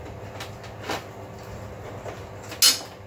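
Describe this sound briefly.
Three sharp clicks and knocks as Ethernet cables are unplugged and pulled through a server rack.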